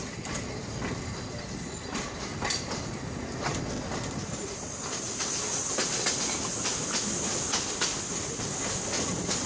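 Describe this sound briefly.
Narrow-gauge train carriages rolling along the track, heard from on board: a steady rumble with frequent clicks over the rail joints.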